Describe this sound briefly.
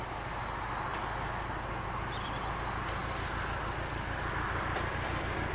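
Diesel locomotive hauling a train of coaches towards the listener, its engine getting steadily louder as it approaches.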